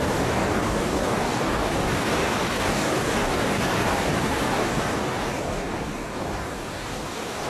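Ocean surf: waves breaking and washing in as a steady rushing hiss, easing slightly near the end.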